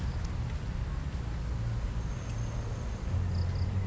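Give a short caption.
Steady low rumble of city road traffic, with a faint even hiss over it.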